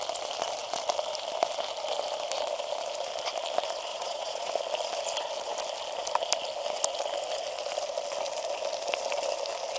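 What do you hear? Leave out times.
Block of ice melting in water, heard through contact microphones frozen inside it: a steady, dense fizzing crackle of countless tiny clicks and pops, with a few louder ticks scattered through it.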